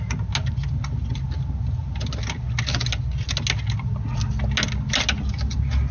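Ratchet wrench clicking in short, irregular runs while snugging a spark plug down into a freshly installed thread-repair insert in a Ford 5.4 Triton cylinder head. A couple of sharper clicks come about four and a half seconds in, over a steady low hum.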